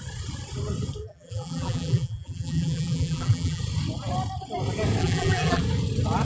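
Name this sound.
traffic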